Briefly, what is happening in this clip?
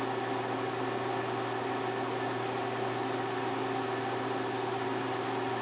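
Metal lathe running steadily at a slow spindle speed, its motor and gearing giving a steady hum, while a radius form tool is plunged into a Delrin part.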